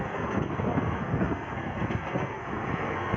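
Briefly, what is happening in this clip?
Express passenger train running at speed, heard from an open coach doorway: a loud steady rush of wind and wheels with the rattle of the coaches on the track.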